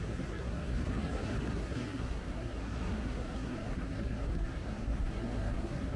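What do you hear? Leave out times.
Sea waves breaking on the beach, a continuous rushing surf, with gusty wind buffeting the microphone.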